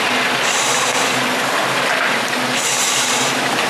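Breathing close to the microphone: hissy breaths about half a second long, roughly every two seconds, over a faint steady hum.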